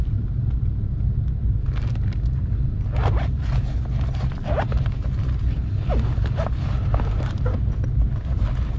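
Steady low hum of a newly installed Trane heat pump air handler running, its blower back on under a cooling call. Scattered scrapes, clicks and rustling of tools being handled close by sit over it.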